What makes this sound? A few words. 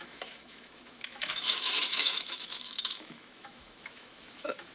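breathing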